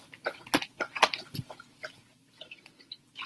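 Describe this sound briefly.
A pet licking.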